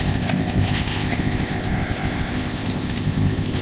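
Tractor engine running steadily with a rapid, even beat.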